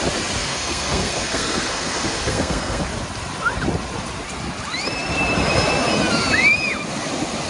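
Rough sea surf breaking and washing up onto a pebble beach, with wind buffeting the microphone. About five seconds in, a high, drawn-out cry rises and holds for about two seconds over the surf.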